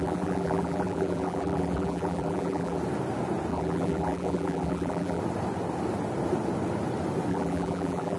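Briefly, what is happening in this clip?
Stream water rushing over rocks in a steady, even rush that never changes in loudness.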